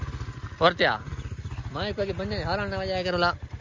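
A small commuter motorcycle's engine running with a low, steady chug. A man's voice calls out loudly over it twice: briefly about a second in, then in a longer drawn-out call.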